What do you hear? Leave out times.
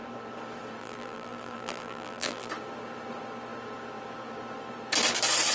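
Wire-feed welder laying one tack weld on a steel nut.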